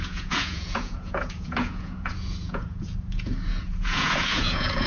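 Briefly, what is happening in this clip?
Vertical milling machine running while a valve relief is cut into a piston crown, making a steady machine whine.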